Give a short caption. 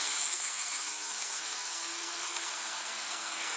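Electric model train running on its track: a steady high hiss of the motor and wheels on the rails.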